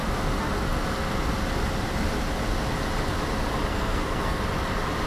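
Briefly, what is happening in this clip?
Steady rushing noise aboard a ferry under way: wind buffeting the microphone and water churning along the hull, with a faint steady tone running underneath.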